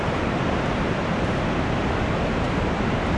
Soundscapes > Nature
Manzanita, 03/2025, footsteps on windy beach
Walking down the beach, sounds of footsteps and waves, the occasional sound of dog walking (but not barking)